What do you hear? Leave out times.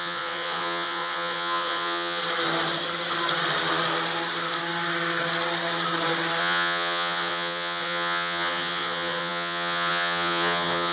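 Ryobi One+ P400 18-volt cordless corner sander running steadily, its vibrating (not rotating) pad working 100-grit sandpaper along a wooden board: a steady motor hum under a continuous hiss of abrasive on wood.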